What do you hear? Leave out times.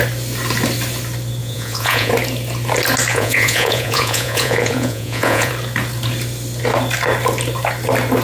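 A spoon stirring liquid in a bowl: soft sloshing with scattered light clinks, as dry yeast is mixed into warm water and condensed milk.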